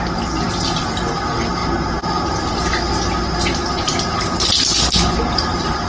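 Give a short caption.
Water from a bathroom sink tap running steadily while foaming face wash is rinsed off by hand.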